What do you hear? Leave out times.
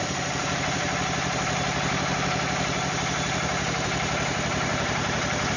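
Band sawmill running with a steady machine hum, its bandsaw blade cutting a teak log.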